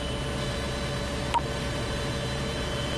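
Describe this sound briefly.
Helicopter turbine engine running at ground idle after start, a steady hum with faint steady tones.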